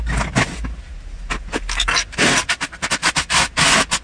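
Loose plastic Lego bricks clicking and rattling as a hand rummages through them in a plastic storage tub, in a quick run of clicks with a few louder shuffling rattles in the second half.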